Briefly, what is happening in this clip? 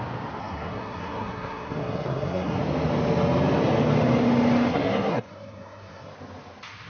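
A heavy vehicle running.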